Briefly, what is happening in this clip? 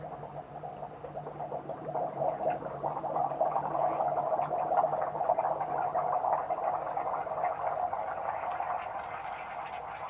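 Lit sparkler burning underwater in a glass of water, fizzing and bubbling with many rapid small pops as its gases escape through the water.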